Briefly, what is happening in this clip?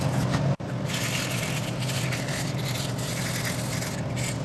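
DeWalt random orbital sander running on a walnut cutting board with a steady hum and whine.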